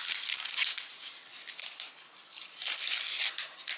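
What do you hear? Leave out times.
Clear plastic bags crinkling and crisp puffed-grain oranda bars crackling as they are handled and packed.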